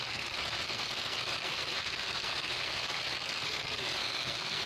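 Pea-size hail pelting a car's roof and windshield, a steady, dense patter heard from inside the car.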